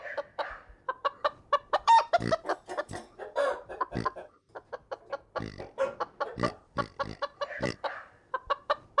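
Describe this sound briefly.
Hens clucking in short calls, mixed with many short sharp clicks.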